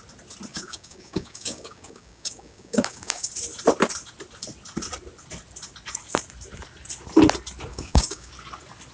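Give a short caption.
Scattered light clicks, scratches and knocks of young rat pups scrambling over a plastic cage shelf and wire bars.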